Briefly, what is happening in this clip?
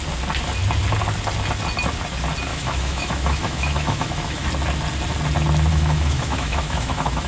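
Thick red chili sauce with fish cakes bubbling at a simmer in a saucepan: a faint, dense crackle of small bursting bubbles.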